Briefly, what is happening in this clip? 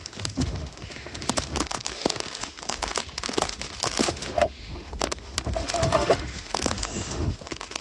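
Firewood rounds being tossed, thudding down one at a time.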